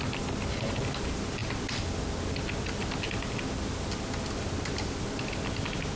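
Typing on a computer keyboard: irregular quick key clicks, with one louder click about one and a half seconds in, over a steady low hum.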